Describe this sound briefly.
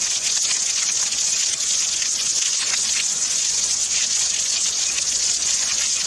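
Steady rain falling: an even, high hiss sprinkled with countless small drop ticks, holding the same level throughout.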